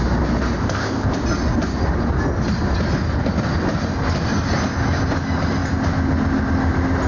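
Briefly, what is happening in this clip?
Norfolk Southern GE diesel locomotives (C40-9W and C40-8 types, V16 engines) rumbling slowly past close by, pulling a double-stack container train. The stack cars follow with a steady clickety-clack of wheels over the rail joints and crossing diamonds.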